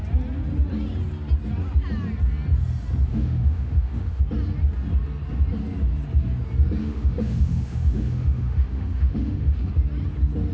Gravação da Manifestação 15M - Contra Cortes na Educação Pública Brasileira e contra a Reforma da Previdência. Gravação do momento em que os manifestantes ocupam a avenida Paulista. Gravado com Zoom H4n - Mics internos - 120°
Reconding of 15M Public act against expense cut in education proposed by Jair Bolsonaro and against the Social Security Reform presented by Paulo Guedes. Recording of the moment of occupation of the avenue by the protesters. Recorded on Zoom H4n - Internal Mics - 120º